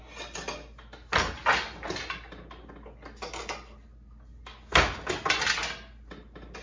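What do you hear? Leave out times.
Wooden Glimåkra Standard floor loom being woven on. The beater knocks the weft into place, boat shuttles slide through the shed and clatter down, and the loom's wooden parts rattle between.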